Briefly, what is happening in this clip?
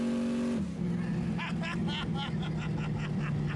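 Twin-turbo Chevy S10 pickup engine heard from inside the cab, running steadily at cruise.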